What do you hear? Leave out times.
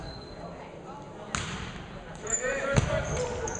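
Volleyball play in a large gym: the ball being struck and hitting the floor in sharp smacks.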